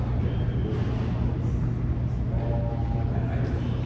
Soundscapes > Indoors
Recording of the ambiance in the Bob & Betty Beyster Building (BBB) on the University of Michigan campus. The recording was captured on the fourth floor of the building by holding the phone over the balcony.